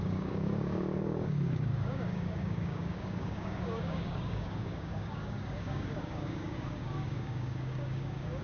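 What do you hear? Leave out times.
Street traffic: car and motorcycle engines running close by, with a steady low rumble and voices in the background.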